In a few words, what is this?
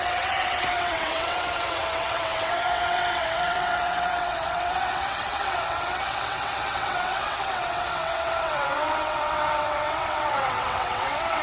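chainsaw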